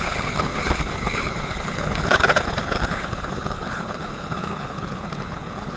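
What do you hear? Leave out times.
Onboard sound of a HobbyKing HKM-390 1/8-scale RC racing motorbike at speed: a loud, steady rush of wind and road noise over a wavering motor whine.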